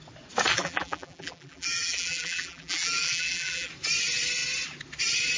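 Small cordless electric precision screwdriver (Wowstick) whining in four runs of about a second each, starting about one and a half seconds in, as it backs screws out of a GPS dog collar; each run rises in pitch as the motor spins up. The footage plays at four times speed, which shortens the runs. A few light clicks of handling come about half a second in.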